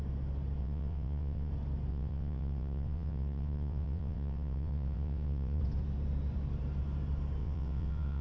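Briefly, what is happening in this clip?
Steady low drone of a car on the move, heard from inside the cabin.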